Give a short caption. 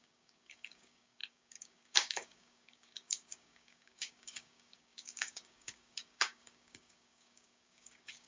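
Plastic shrink-wrap being picked at and peeled off a Blu-ray case.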